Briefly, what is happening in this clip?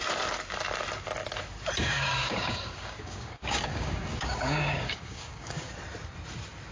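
Scattered metal clinks and knocks of hand tools at work on the rear axle, with a few short rattling stretches, while the differential and axle are being unbolted.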